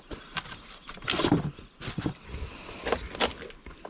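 Scattered light clicks and knocks of someone moving about and handling gear in a small wooden outrigger boat, with a louder knock about one and a half seconds in.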